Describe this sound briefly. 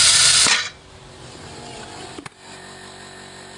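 Automated seeding machine running.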